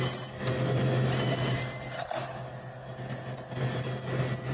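Bill acceptor of a Crane / Automatic Products vending machine drawing in a dollar bill: a short motor whir in the first second or so, then a single click about two seconds in, over a steady low hum.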